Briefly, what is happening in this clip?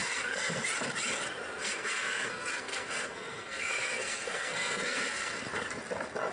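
Two Losi LMT radio-controlled monster trucks racing on dirt: the electric motors and gear drivetrains whine under throttle, the tyres scrabble, and the chassis knocks and clatters over the ramps.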